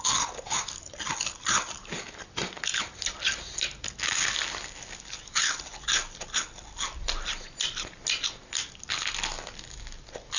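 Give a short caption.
Crunchy bites and chewing of a crisp toasted bread slice.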